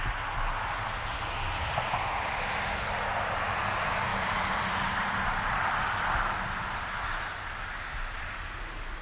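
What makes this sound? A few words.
insects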